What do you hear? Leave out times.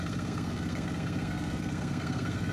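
The single-cylinder diesel engine of a two-wheel walking tractor pulling a trailer, running steadily and growing louder as it approaches.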